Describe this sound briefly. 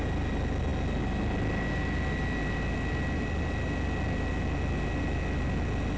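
Steady drone of a helicopter's engine and rotors heard from aboard, a constant rumble with several high, steady whining tones over it.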